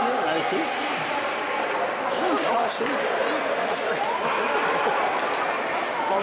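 Several overlapping voices in an ice rink, over a steady hiss of arena noise; no single sound stands out.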